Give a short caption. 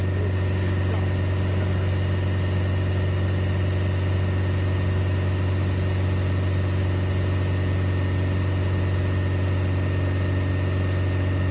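Car engine running steadily at about 2,760 rpm under load on a chassis dyno, held at constant speed while its MegaSquirt-controlled ignition timing is adjusted. A steady low drone.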